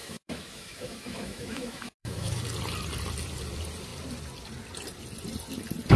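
Milky liquid pouring and splashing into a hot metal pan of fried brinjal and potato pieces. A plastic spoon stirs it in and knocks once sharply against the pan near the end.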